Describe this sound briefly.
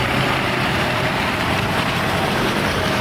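A Toyota Hilux's engine running as it drives through a shallow river ford, with water rushing and splashing around the wheels.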